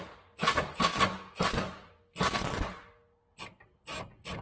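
A hand ratchet on a long socket extension being worked back and forth to back out a rear cradle (subframe) bolt, each swing giving a burst of pawl clicks. The strokes are slow and uneven at first, then quicker, about three a second, in the last second and a half.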